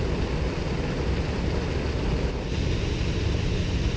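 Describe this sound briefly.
Small waterfall and stream rushing.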